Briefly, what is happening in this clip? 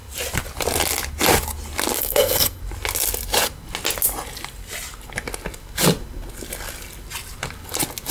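Hands squeezing and kneading a thick jelly slime as it is worked into a fluffy, airy mass, giving irregular sticky pops and crackles.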